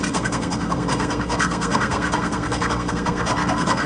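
A coin scraping the coating off a scratch-off lottery ticket in rapid, faint back-and-forth strokes.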